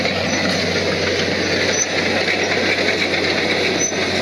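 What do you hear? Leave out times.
Heavy earthmoving machinery with a diesel engine running steadily, with a constant low hum and many small scattered clicks.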